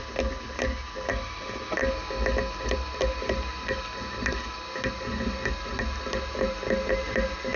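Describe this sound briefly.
Keycaps being pressed one by one onto the low-profile optical switches of a Keychron K3 keyboard.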